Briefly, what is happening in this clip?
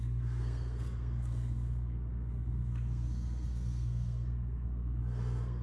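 A man's slow deep breathing while holding a one-leg yoga balance.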